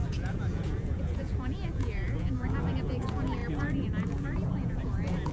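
Wind buffeting the microphone with a steady low rumble, over background chatter of players and sharp pops of pickleball paddles striking the ball.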